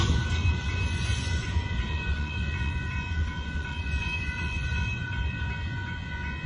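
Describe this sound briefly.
Railroad crossing warning bell ringing steadily over the fading low rumble of the departing freight train.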